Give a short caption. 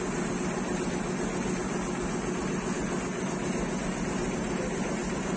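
Richpeace multi-needle quilting and embroidery machine running steadily, its row of needles stitching at speed with a constant mechanical hum.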